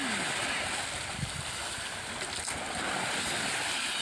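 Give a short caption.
Water splashing and churning in surging bursts as two hippos fight in the shallows.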